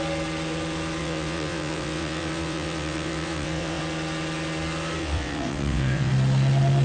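Bajaj Pulsar NS125's single-cylinder engine running hard at high revs on a speed-test rig, with the bike at about 85 km/h. About five seconds in, the engine note drops in pitch, then runs louder at the lower pitch.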